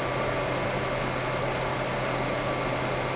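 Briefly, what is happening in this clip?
Titan TFD-12025H12ZP 120 mm PC case fan running steadily: an even rush of air with a low hum and a few faint, steady whine tones.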